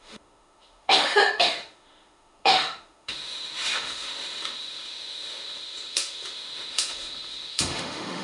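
A person coughing: a quick run of coughs, then one more. After that a steady hiss with a thin high whine, broken by two short clicks, and a louder rushing noise near the end.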